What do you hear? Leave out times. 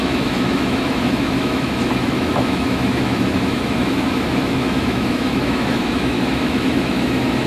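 Steady mechanical hum with an even hiss from running machinery, unchanging throughout.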